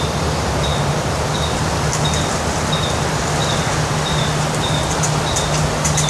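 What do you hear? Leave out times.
Outdoor woodland ambience.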